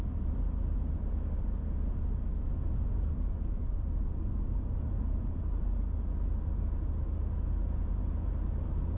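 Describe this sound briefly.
Volvo 740 GL driving at a steady pace: an even, low drone of engine and road noise with no changes in pitch or level.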